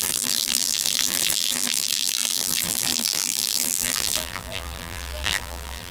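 Water from an outdoor tap pours and splashes over a metal spoon lure held in gloved hands. The water stops about four seconds in, leaving a few faint clicks.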